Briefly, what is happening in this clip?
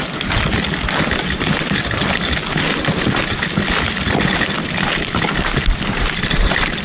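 Footsteps crunching on a gravel track, a run of short irregular crunches over a steady outdoor hiss.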